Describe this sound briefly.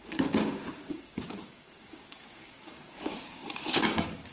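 A knife slitting and tearing packing tape on a cardboard shipping box, in short irregular scraping and ripping strokes.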